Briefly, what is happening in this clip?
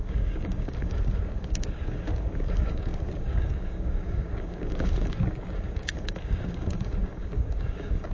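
2016 Specialized Stumpjumper Comp 6fattie mountain bike being ridden on a dirt trail: a steady low rumble of tyres on the trail and wind buffeting the microphone, with occasional sharp clicks.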